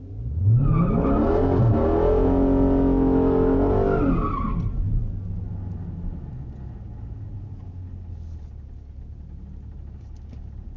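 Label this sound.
car engine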